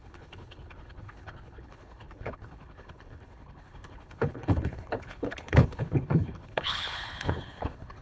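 Handling noise on a small boat: a plastic water bottle is lowered and set down. It comes as a run of knocks and thumps with a brief rustling hiss in the second half, after a faint steady background.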